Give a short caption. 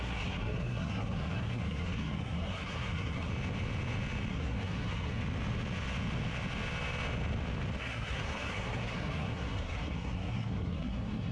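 Quad City Challenger II ultralight's engine running steadily, with wind noise on the microphone.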